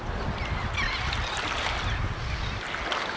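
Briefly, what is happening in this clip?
Wind buffeting the microphone in low gusts over waves washing and lapping in shallow surf, with a few faint short chirps.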